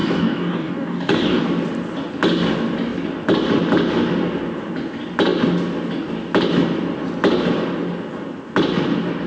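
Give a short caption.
Fireworks going off.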